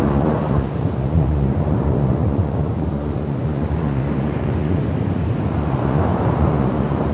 On the sand, St Ninian's Isle, Shetland, UK - The wind blowing over a beer bottle buried in the sand
After a lovely walk around the headland trying to photograph and record sheep, myself, Kait and Lisa had a picnic. One feature of this picnic was some tasty Shetland ale, and carrying the empty glass beer bottle back across the island, I was delighted by the sound of the wind playing over the top of it, and the flute-like tones that emanated. When we got down to the beach, I searched for a spot in the sand where the bottle might catch the wind in a similar way, and - once I found such a spot - buried it there. I popped my EDIROL R-09 with furry Rycote cover down in the sand beside it, and left everything there to sing while I went to record the sand and the water by the shoreline. When I listened back to the recording, I discovered that a small fly had taken an interest in the set up, and so what you can hear in this recording are the waves bearing down on the beach, the wind blowing across the emptied beer bottle, and the tiny insect buzzing around near the microphones.